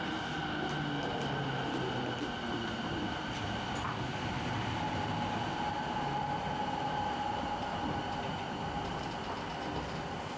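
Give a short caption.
Refurbished E217-series electric train heard from inside a motor car.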